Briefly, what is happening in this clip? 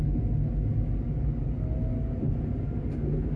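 Tram running along the track, heard from inside the driver's cab: a steady low rumble of wheels on rail with a motor hum, and scattered clicks and knocks as it rolls over the rails.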